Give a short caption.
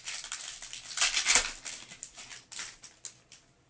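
2016 Panini Donruss soccer trading cards being flipped through by hand, giving two stretches of sliding, rustling card-on-card noise, with a handful of short soft thumps in between.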